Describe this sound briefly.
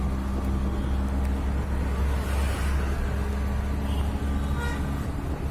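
Auto-rickshaw engine running under way, a loud steady low drone with road and wind noise through the open sides.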